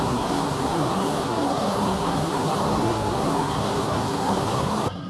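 Steady rushing of a 50-metre waterfall heard close, a dense even wash of falling water. About four and a half seconds in it drops suddenly to a quieter, more distant rush.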